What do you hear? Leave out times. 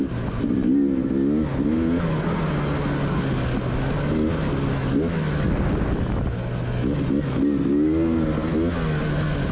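Enduro motorcycle engine being ridden on a dirt trail, revving up and down over and over as the throttle is opened and closed.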